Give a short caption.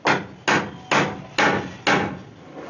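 Hammer blows on wood.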